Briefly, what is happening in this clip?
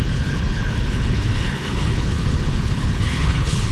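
Steady low rumble of a Honda motorcycle riding slowly through dense traffic, with trucks running close alongside.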